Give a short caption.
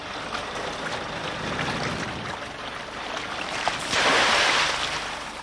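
Sea water rushing and splashing alongside a fishing boat's hull.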